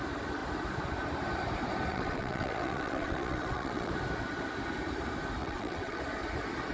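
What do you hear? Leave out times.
GWR Hitachi Intercity Express Train passing along the track, its underfloor diesel engines and wheels making a steady rumble with a faint high whine.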